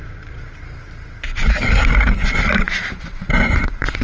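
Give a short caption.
The 1956 Berliet PLB coach's engine running steadily, slowly fading as the coach pulls away.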